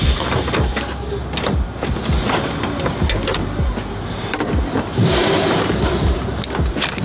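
Scattered clicks and knocks from tool and hand handling around the headlight mount, over a steady low hum, with a louder rush of noise about five seconds in.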